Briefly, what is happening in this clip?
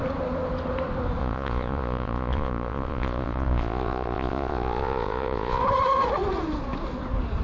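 Radio-controlled model racing boat's motor running across open water.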